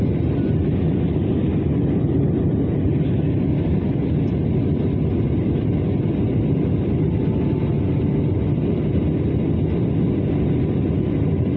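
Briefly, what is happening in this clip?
Airliner cabin noise in flight: the jet engines and rushing air make a steady low rumble, with a faint steady whine above it.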